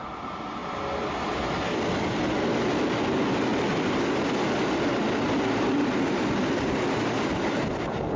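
JR West 281 series Haruka limited express, a six-car electric train, running through the station at speed without stopping. Its wheel-and-rail and motor noise swells about a second in, stays loud for several seconds, then eases off near the end as the train draws away.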